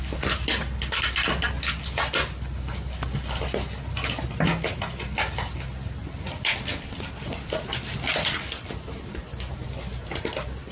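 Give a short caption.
Puppies' paws scampering on a concrete floor: scattered light, irregular clicks and scuffs over a low steady hum.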